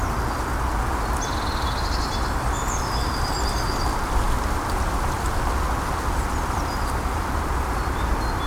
two trees, piramida - creaking-mic on pine tree
creaking while ear (mic) was touching pine trunk